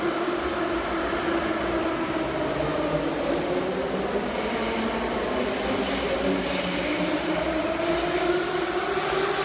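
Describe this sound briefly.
Moscow Metro train traction motors whining.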